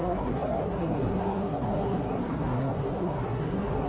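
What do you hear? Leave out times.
A Shanghai Metro Line 9 train running at speed, heard from inside the car: a steady, loud rumble of wheels on rail and traction motors with a faint, even whine.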